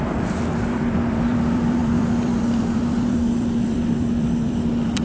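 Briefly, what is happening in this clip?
Road traffic by an intersection: a steady low hum throughout.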